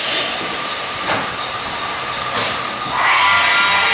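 CNC milling machine cutting metal under flood coolant: a steady hiss of coolant spray and cutting. About three seconds in, the cutter starts a squeal of several tones.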